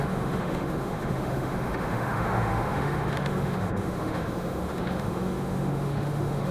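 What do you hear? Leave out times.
Mercedes-Benz Conecto city bus driving, heard from the driver's cab.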